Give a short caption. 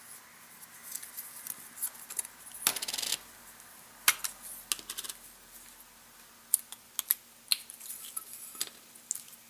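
Clear putty being stretched and squished by hand, giving many irregular sticky clicks and crackling pops.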